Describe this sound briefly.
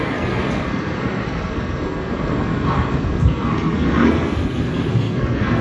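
Rushing noise of a passing vehicle.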